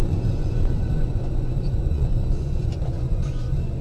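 Loud, steady low rumble of a moving car: road and engine noise.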